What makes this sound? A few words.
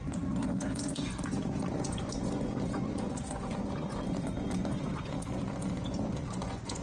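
faucet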